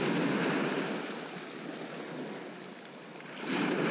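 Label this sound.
waves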